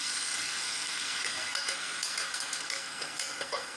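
Chicken stock sizzling as it hits a hot frying pan with cream, the hiss slowly easing. From about one and a half seconds in, a utensil clicks sharply against the pan several times.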